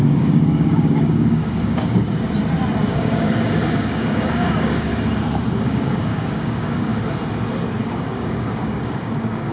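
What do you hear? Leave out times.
Street traffic: motor vehicles driving past, with a motorcycle engine running on the road.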